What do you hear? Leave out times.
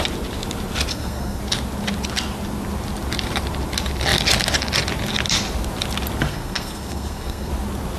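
Crinkling and crackling as hands press crisp-crusted chocolate biscuit into a mousse ring lined with a plastic acetate strip.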